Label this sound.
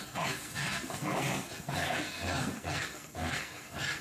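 dog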